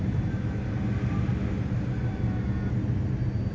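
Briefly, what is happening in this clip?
Steady low background rumble, with faint short high chirps now and then.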